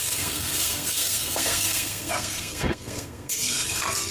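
A metal spatula stirs boiled chana dal and potatoes in a metal kadai. The wet mixture sizzles in the hot masala, loudest at first and fading after a couple of seconds, and the spatula scrapes and knocks against the pan a few times in the second half.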